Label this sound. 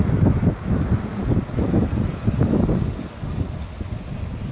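wind noise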